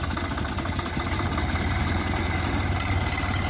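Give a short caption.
Swaraj 855 tractor's three-cylinder diesel engine running steadily as the tractor works through mud.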